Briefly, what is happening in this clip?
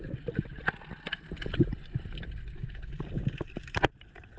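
Underwater water noise picked up through an action-camera housing: sloshing and gurgling with scattered clicks and knocks.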